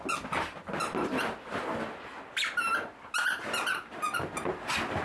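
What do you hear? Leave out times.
Squeaker in a plush dog toy squeaking over and over as a dog chews it.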